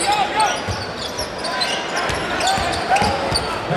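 A basketball bouncing several times, at uneven intervals, on a hardwood court under the steady murmur of a large arena crowd.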